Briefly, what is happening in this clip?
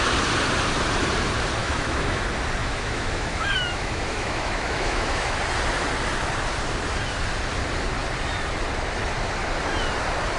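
Ocean waves washing in slow swells.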